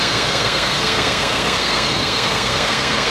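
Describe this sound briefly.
Jobsite table saw running steadily with a faint high whine while it rips a sheet of polystyrene foam into strips.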